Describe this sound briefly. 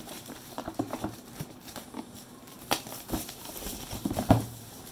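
Clear plastic shrink wrap being torn and peeled off a cardboard box, crinkling and crackling irregularly throughout, with a few louder sharp sounds.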